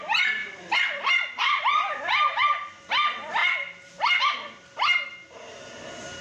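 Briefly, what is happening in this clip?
Crossbreed puppy yapping.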